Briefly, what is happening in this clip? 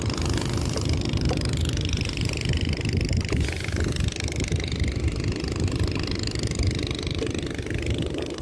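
A small river boat's engine running steadily.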